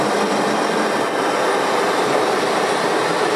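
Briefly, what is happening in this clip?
Steady mechanical running noise of RC model trucks driving.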